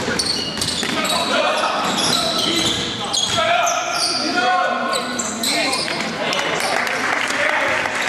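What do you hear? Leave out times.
Live basketball game sound in a reverberant sports hall: a ball bouncing on the court amid players' sneaker steps and indistinct shouts from players and the bench.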